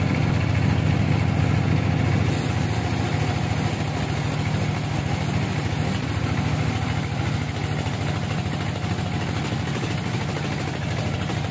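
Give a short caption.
Sawmill band saw and its drive engine running steadily, a loud continuous mechanical hum with a low drone, as the blade saws a teak log on the log carriage.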